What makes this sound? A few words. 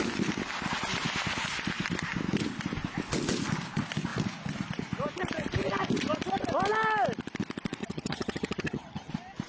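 gunfire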